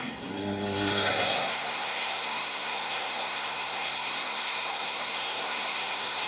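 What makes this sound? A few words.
shop vacuum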